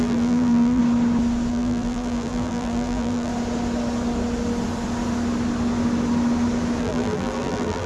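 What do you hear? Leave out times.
Sawmill machinery running steadily: a constant, loud hum with one strong steady tone and fainter higher tones, over a rushing mechanical noise.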